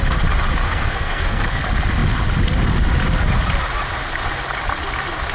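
Wind buffeting the microphone, a low uneven rumble that eases off about three and a half seconds in.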